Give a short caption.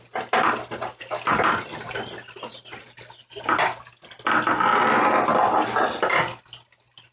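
Dry phragmites reed stalks and twine being handled.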